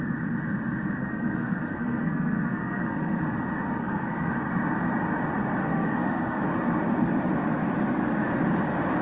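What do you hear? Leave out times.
London Underground 1995 Stock tube train approaching and pulling into the platform: a rumble that grows steadily louder, with an electric motor whine falling in pitch as it slows.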